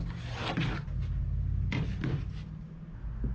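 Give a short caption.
Utility knife cutting through corrugated cardboard along a steel ruler.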